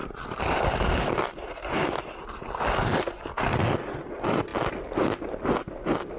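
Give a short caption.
A person biting and chewing chunks of packed shaved ice close to the microphone.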